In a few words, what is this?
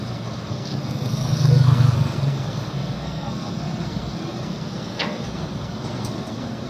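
drilling rig engine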